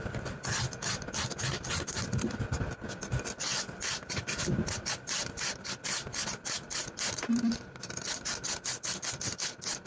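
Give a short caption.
Raw sweet potatoes handled and rubbed against each other in a plastic basin, with a few dull knocks.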